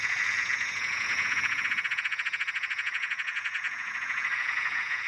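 A loud, steady animal trill made of rapid pulses, many a second, high in pitch.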